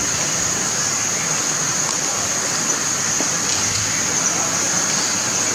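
Outdoor ambience dominated by a steady, high-pitched insect drone, with a few faint ticks.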